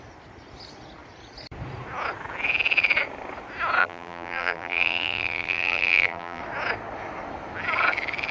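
Frogs croaking their breeding calls, starting about one and a half seconds in: three long rattling croaks of a second or so each, with shorter croaks between them.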